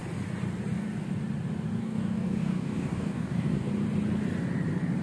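A motor running steadily: an even, low drone.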